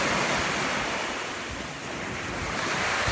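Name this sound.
ocean waves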